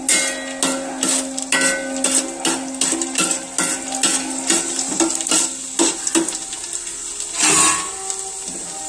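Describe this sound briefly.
Cashew nuts and raisins frying in ghee in a steel pan, stirred with a metal spoon.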